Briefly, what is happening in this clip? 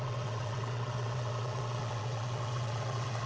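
JCB 3DX Eco backhoe loader's four-cylinder diesel engine running under load as the machine pushes brush with its front bucket, a steady low drone.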